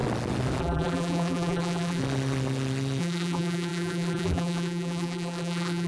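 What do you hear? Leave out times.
Camera drone's motors and propellers whirring, the pitch shifting up and down as it manoeuvres.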